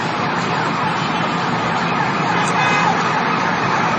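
Fire apparatus sirens wailing in sweeping rises over steady city traffic noise, growing louder near the end.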